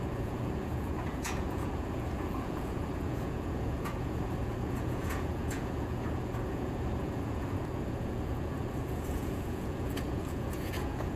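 Steady low rumble with a few light metal clicks and knocks scattered through it as the blower wheel housing is handled and set into the rooftop HVAC unit.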